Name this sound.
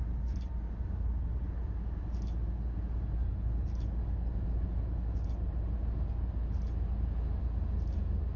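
freight train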